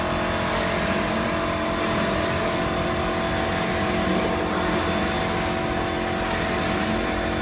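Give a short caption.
2513 UV flatbed printer printing on ceramic tiles: a steady whirring machine noise with a few steady tones.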